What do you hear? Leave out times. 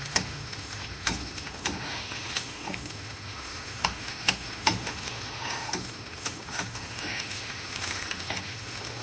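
Beaten egg frying in hot oil in a pan, sizzling steadily, with a utensil scraping and tapping against the pan many times.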